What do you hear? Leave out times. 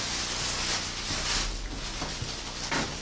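Rustling and scraping of a performer moving on a wooden stage floor.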